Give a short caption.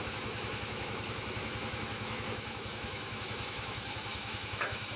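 Large sawmill band saw running steadily while albizia boards are fed through and ripped into lumber, with a few sharp clicks along the way.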